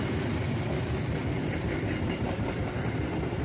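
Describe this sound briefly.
Passenger train passing close by: the CC203 diesel-electric locomotive goes by first.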